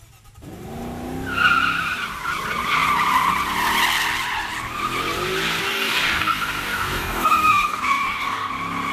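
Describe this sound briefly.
2014 Ford Mustang GT's 5.0-litre V8 revving, its pitch rising and falling, with the rear tyres squealing as it spins donuts.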